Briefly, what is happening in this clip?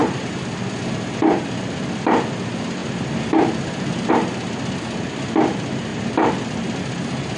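Hands patting a clothed knee in a steady rhythm.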